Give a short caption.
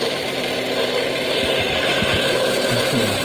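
Small electric motor of a Lionel toy train running round the track of an alarm-clock base, a steady mechanical whirr.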